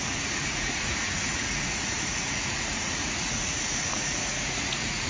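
Steady outdoor hiss, even throughout, with no distinct sound standing out.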